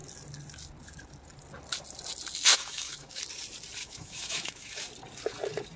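Soft rustling and crinkling of packaging being handled as a shrink-wrapped bath bomb is taken out of a box of crinkle-paper shred, with one sharper click near the middle.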